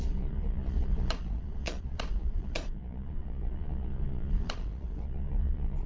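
Heavy wind rumble on a phone microphone, with a few sharp clicks and knocks, and a louder burst of splashing about five and a half seconds in as a man falls into shallow muddy water.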